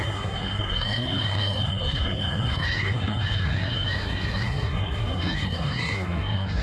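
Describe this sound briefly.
A flock of waterbirds calling.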